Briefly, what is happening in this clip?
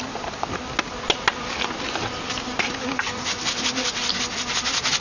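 An insect buzzing, among many scattered sharp clicks and ticks.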